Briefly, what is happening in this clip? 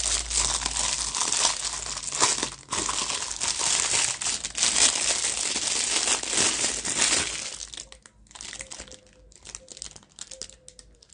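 Plastic packaging crinkling and rustling as items are handled in a cardboard box, in long stretches with short lulls.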